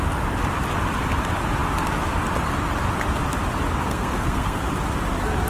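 Steady rain falling on a pond's surface: an even hiss flecked with faint drop ticks, over a low rumble.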